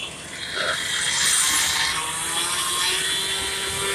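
Gas-powered saw running at steady high revs, a small-engine whine that comes in about a second in, as a firefighter cuts into the roof of the burning house.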